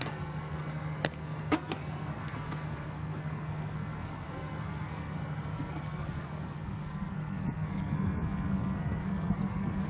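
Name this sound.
engine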